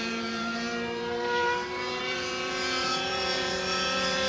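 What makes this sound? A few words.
model airplane engine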